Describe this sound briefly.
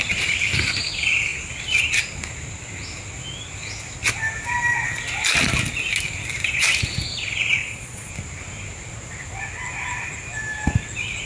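Leaves and vines rustling as they brush against a handheld camera.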